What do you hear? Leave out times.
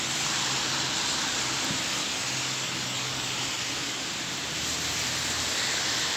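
Steady rain falling on a wet street, with the low hum of passing cars coming and going.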